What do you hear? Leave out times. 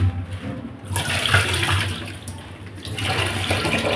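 Water sloshing and splashing in a pot as hands rub and rinse raw crab pieces.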